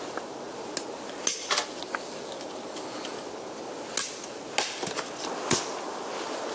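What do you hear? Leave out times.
Hatchet chopping a thin wooden pole laid across a tree stump.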